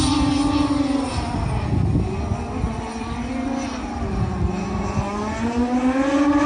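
Radio-controlled model racing boat's engine running on the water during warm-up laps. Its steady, high-pitched note drops about a second in as the boat eases off or turns away, then climbs back up around five and a half seconds in as it speeds along the straight.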